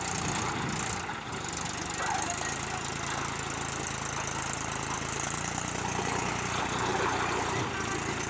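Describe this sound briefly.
Mahindra tractor's diesel engine running hard under load as it drags a loaded trolley through mud.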